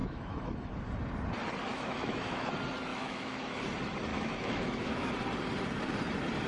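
Road and wind noise inside a moving car with a window open: a steady loud rush over a low rumble.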